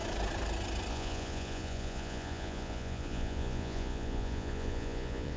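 Steady low rumble of city street traffic with vehicle engines running.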